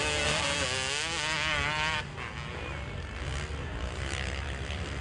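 Dirt bike engines revving hard as two motocross bikes ride past close by, their pitch wavering up and down with the throttle. About two seconds in the sound drops abruptly to fainter, more distant motorcycle engines.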